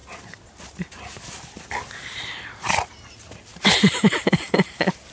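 Dog vocalizing while playing, with a quick run of about seven short, clipped sounds about three and a half seconds in.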